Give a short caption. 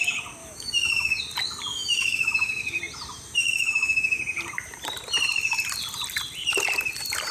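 Birds calling.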